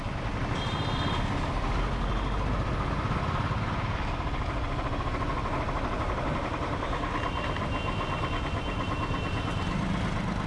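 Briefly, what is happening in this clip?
Steady rumble of a bike ride through city traffic, with other vehicles' horns honking several times.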